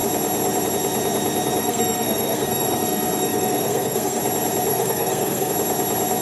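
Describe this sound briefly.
Indesit IWC6165 washing machine spinning.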